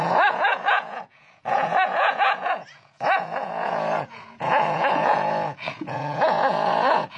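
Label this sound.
dog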